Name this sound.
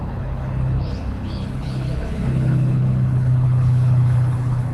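vehicle engine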